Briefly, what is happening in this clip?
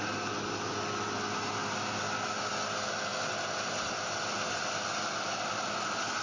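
New Holland 1442 Discbine disc mower-conditioner running under tractor PTO power, its cutterbar discs spinning at speed with a steady mechanical whir over the tractor's engine.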